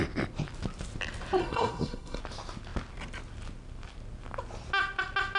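Small Chihuahua–Cocker Spaniel puppy growling in short bursts at a plush toy, with scattered clicks and scuffs on a hard floor. A person laughs in quick bursts about four and a half seconds in.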